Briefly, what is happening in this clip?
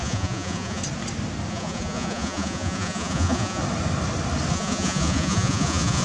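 Steady hum of road traffic.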